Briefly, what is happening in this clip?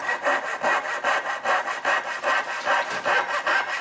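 Coping saw cutting through a block of wood in quick, even back-and-forth strokes.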